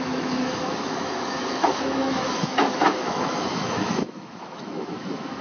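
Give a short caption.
Sunward SWE210 crawler excavator's diesel engine running steadily as it digs soil, with scattered sharp clanks and knocks from the working bucket and arm.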